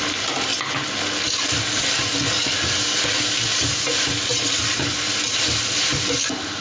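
Onion-tomato masala with mint and coriander sizzling in oil in a stainless steel pot, stirred with clicks and scrapes of the utensil against the pot, the ground chilli and garam masala just added. The sizzle eases a little near the end.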